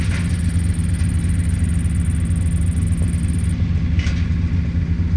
Utena, tractor and grasshopper
tractor chopping fallen brushes and grasshopper singing in the grass